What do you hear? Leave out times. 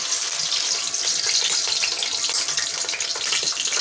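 Beaten eggs sizzling in hot oil in a metal karahi.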